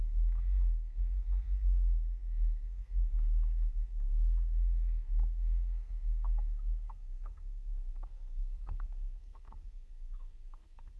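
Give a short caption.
Water lapping and slapping against a plastic kayak hull in many small, quick splashes, over a loud, uneven low rumble of wind buffeting the camera's microphone.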